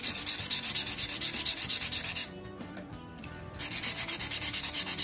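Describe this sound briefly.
Wet sandpaper rubbed quickly back and forth along a stainless steel pet grooming scissor blade to scrub off rust: fast, even rasping strokes.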